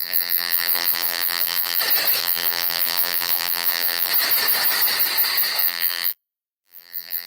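A faint high-pitched trill, pulsing about four or five times a second. It cuts off abruptly a little after six seconds in and fades back in about a second later.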